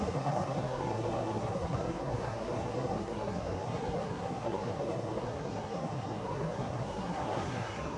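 Steady, deep road and engine noise heard inside the cabin of a moving car.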